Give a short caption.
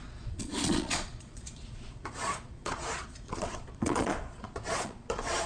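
Sealed cardboard trading-card boxes being handled and slid against one another on a tabletop: a run of irregular short scraping and rubbing sounds.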